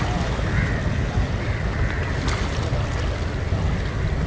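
Steady low wind rumble buffeting the microphone, an even noise without any engine pitch or voices.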